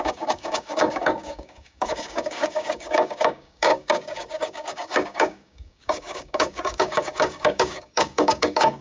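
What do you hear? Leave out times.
Rapid rasping strokes of a hand tool working wood, in runs broken by brief pauses.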